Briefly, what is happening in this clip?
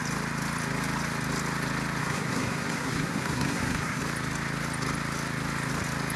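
Ruris DAC 7000 ACC2 petrol motor hoe running steadily under load, its rotary tines churning dry garden soil.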